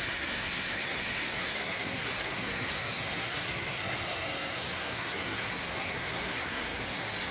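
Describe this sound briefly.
Shallow rocky creek rushing steadily over stones.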